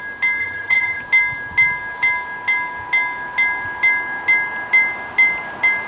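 Level-crossing warning bells ringing, struck about twice a second with a ringing tone that carries on between strokes: the crossing has been activated for an approaching train.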